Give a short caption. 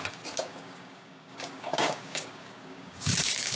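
A cardboard trading-card box being opened by hand and a foil-wrapped card pack taken out and handled: irregular scrapes, taps and crinkling foil.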